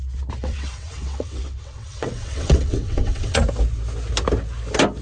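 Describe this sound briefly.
A cloth window shade being handled and pulled down from the rear window inside a small van.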